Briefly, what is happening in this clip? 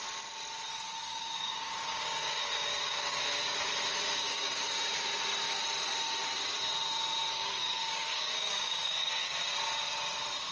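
An Align 550 electric RC helicopter with a 600 tail boom in flight, its motor and rotors giving a steady high whine.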